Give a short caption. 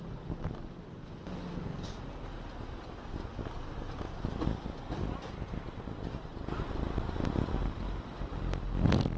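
Isuzu self-loader truck's diesel engine running, heard from inside the cab while driving slowly in traffic.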